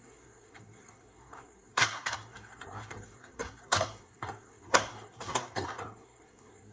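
Irregular clicks and knocks of small hard objects being handled or set down, about a dozen of them in the middle seconds.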